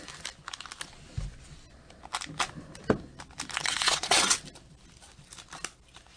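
A foil wrapper on a pack of 2020 Panini Chronicles baseball cards being torn open and crinkled, faint, with scattered crackles and a louder tearing stretch about three and a half seconds in.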